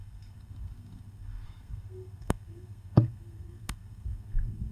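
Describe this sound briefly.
A handful of sharp, isolated clicks.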